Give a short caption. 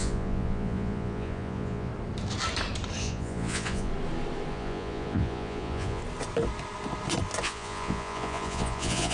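Circular saw cutting a wooden board in two loud runs.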